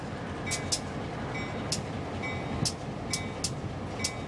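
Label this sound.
crossing bell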